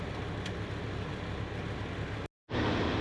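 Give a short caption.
Van driving along a highway.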